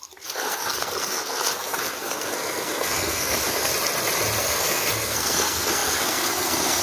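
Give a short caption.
Water gushing steadily out of the open end of a steel pipeline onto bare earth.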